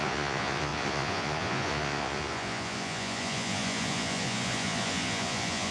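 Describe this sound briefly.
Victoria Falls, the Zambezi's water plunging into the gorge.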